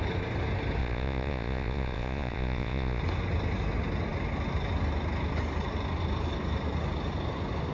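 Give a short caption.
Scania K440 coach's 13-litre six-cylinder diesel engine idling steadily, a low, even rumble.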